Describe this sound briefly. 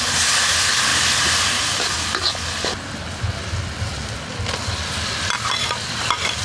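Food sizzling in a hot wok over a wood fire.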